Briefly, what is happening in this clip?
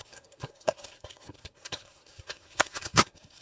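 Flat-pack shelving being assembled: a fast, irregular run of knocks, clacks and scrapes as particleboard panels and fittings are handled and fitted together.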